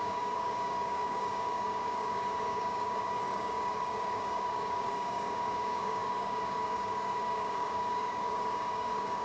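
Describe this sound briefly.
Hot-air blower running steadily, a constant rush of air with a high whine, warming the back glass of a phone to soften its adhesive before it is opened.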